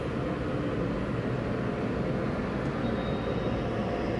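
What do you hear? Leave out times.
Steady rumble and hum of a stainless-steel commuter electric train alongside the platform.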